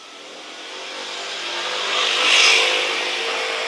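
A motor vehicle passing close by, swelling to a peak a little past halfway and then fading, over a steady engine hum.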